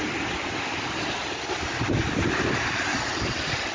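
Wind buffeting the microphone: a steady rushing noise with an uneven low rumble and a stronger gust about two seconds in.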